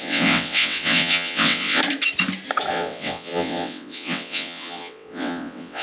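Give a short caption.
Dense scuffs, knocks and scrapes of someone clambering over rock in a mine tunnel, close to a body-worn camera microphone.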